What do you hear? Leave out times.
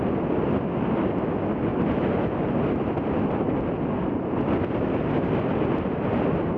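Wind blowing hard across the microphone, a steady rushing noise.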